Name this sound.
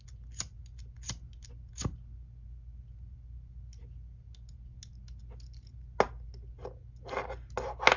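lighter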